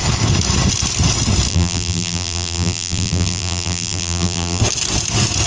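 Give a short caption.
Wire-feed welding arc (GMAW or FCAW) of a magnetic-track automatic pipeline welding carriage, crackling and hissing steadily as it runs a weld around the pipe joint, over an uneven low rumble.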